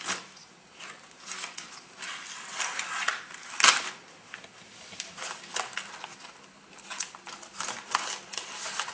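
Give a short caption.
Crumpled, wrinkled paper pages of a handmade sketchbook crinkling and rustling as they are turned and smoothed by hand.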